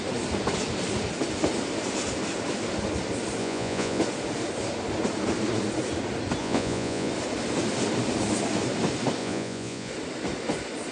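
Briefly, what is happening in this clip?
Limited express train heard from inside the carriage at running speed: a steady rumble of wheels on the track, with irregular clicks and knocks from the rails.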